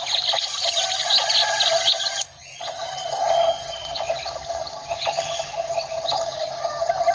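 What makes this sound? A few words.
quail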